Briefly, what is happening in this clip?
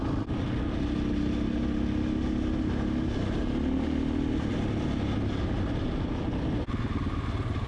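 A Husqvarna FE 501's single-cylinder four-stroke engine running under way on a dirt trail. Its pitch rises and falls with the throttle, with a few marked changes.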